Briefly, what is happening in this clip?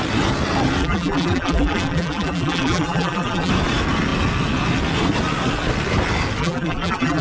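Surron Ultra Bee electric dirt bike ridden over rocky ground: a motor whine that rises and falls with the throttle, under a constant clatter of the chain, suspension and tyres striking rock.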